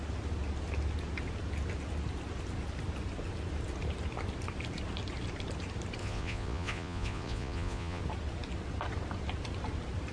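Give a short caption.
Three cats eating wet food off paper plates: faint, irregular wet smacking and licking clicks.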